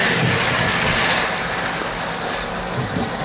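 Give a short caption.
A scale RC crawler truck driving over dry leaves and twigs on a dirt trail.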